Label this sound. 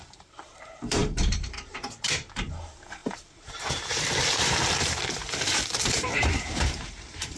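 handling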